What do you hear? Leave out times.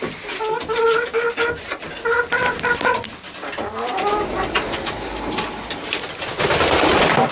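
Brown laying hens calling, a series of short drawn-out notes repeated several times.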